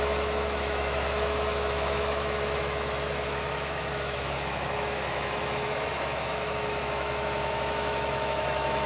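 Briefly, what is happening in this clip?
Ecolog 574E forwarder's diesel engine and crane hydraulics running steadily under load, with an even whine over the engine note while the crane handles a bundle of spruce branches.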